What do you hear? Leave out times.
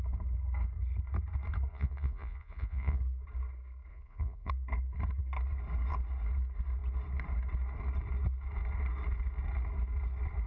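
Wind rumbling on a bike-mounted GoPro's microphone while the bicycle rides along, mixed with frequent knocks and rattles from the bike going over the road.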